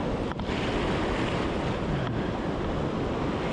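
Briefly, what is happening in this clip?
Heavy surf from a winter groundswell breaking and washing on the shore, with wind buffeting the microphone.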